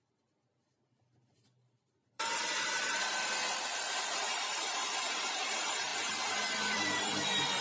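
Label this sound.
power tool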